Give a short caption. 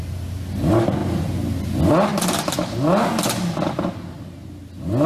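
Lamborghini Huracan LP610-4's 5.2-litre V10, fitted with an aftermarket race exhaust, revved at a standstill. About a dozen sharp throttle blips, each rising and falling in pitch.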